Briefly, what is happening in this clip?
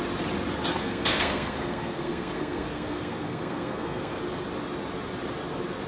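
Industrial shredding line running: a steady mechanical rumble and hum from the shredder and its conveyor.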